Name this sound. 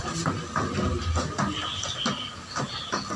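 room tone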